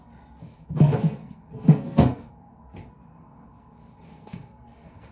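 Fridge door being handled: three loud thuds and knocks between about a half and two seconds in, with a few faint clicks after.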